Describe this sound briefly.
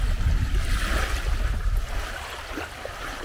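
Small waves lapping at a sandy shore.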